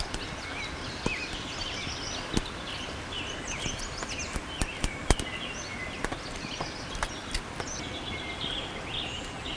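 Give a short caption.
Birds chirping and singing off and on over a faint, steady outdoor background, with now and then a small sharp click or rustle from hands binding feathers onto a wooden arrow shaft with thin cord.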